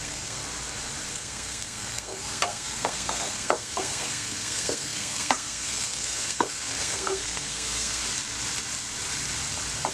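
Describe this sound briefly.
Chopped onions, green chillies and curry leaves sizzling steadily in hot oil in a nonstick pan as they saute, with a wooden spatula scraping and stirring through them a few times.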